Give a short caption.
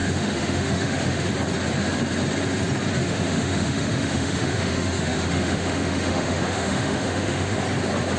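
A stone crusher plant and a Caterpillar excavator's diesel engine running together, a loud, steady mechanical din with no pauses.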